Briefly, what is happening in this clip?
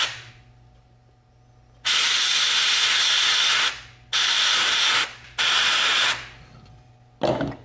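Gravity-feed airbrush spraying paint through a gill template: a steady air hiss in four bursts.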